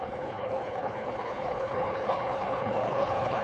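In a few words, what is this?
train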